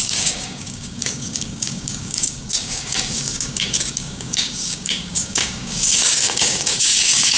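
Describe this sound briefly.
Pages of a small paper instruction booklet being flipped through by hand: a run of crisp paper flicks and ticks.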